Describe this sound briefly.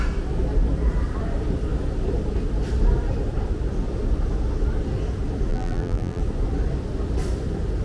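Steady low rumble of a moving walkway running in a metro station passage.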